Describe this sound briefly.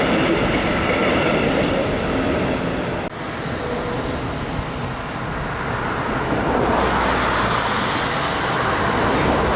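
Container freight train wagons rolling past on the rails. After an abrupt change, a DB class 101 electric locomotive hauling passenger coaches runs by with a steady whine over the wheel and rail noise.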